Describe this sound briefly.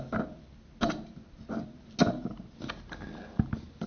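Thin tools run around the inside of an aluminium chiffon tube pan to loosen the baked cake.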